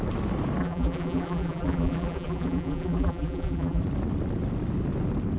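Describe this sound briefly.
Small airplane in steady cruising flight, heard from a camera on its tail: a loud, even rush of wind on the microphone with the engine's drone under it.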